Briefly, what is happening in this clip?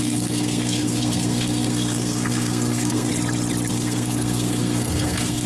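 Small water pump in a fish tub running with a steady hum, while water trickles and splashes.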